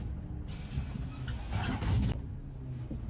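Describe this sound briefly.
Cabin sound of a city bus: the engine's steady low drone.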